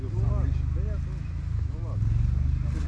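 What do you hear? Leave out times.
Several people talking indistinctly, over a steady low rumble.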